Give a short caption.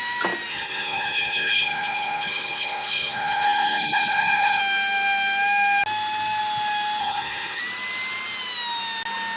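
Makita trim router running at full speed and cutting the edge of an epoxy tabletop: a steady high-pitched motor whine over the hiss of the cut, its pitch rising and falling slightly a few times.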